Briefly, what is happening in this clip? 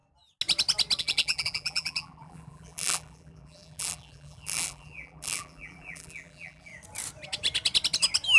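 Greater green leafbird (cucak hijau) singing in a cage: a fast rattling trill, a few sharp single calls, a run of short down-slurred notes.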